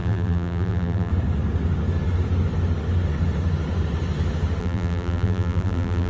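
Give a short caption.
Rice combine harvester's engine running with a steady low drone.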